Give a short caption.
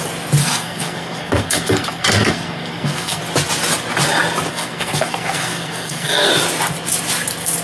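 Scattered clicks and knocks of things being handled and moved on a cluttered kitchen counter.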